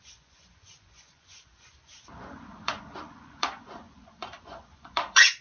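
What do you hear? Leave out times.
Hand work on wood.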